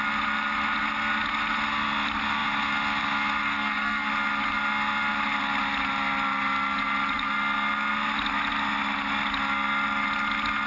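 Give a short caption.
Sport bike engine under hard acceleration.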